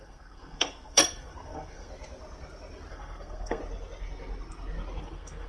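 Utensil clinks against a nonstick frying pan, two sharp ones about a second in, then soft scattered taps and scrapes as a silicone spatula pushes a lump of ghee around in oil that is not yet sizzling.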